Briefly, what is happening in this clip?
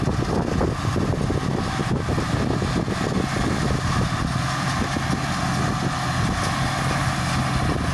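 Fendt 942 Vario tractor's six-cylinder diesel engine running steadily under load as it pulls a Massey Ferguson 2290 large square baler through straw windrows, the working baler adding scattered knocks.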